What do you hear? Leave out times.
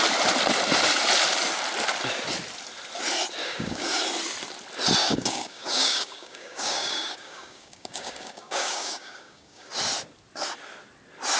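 A man plunging into an ice hole in a frozen lake.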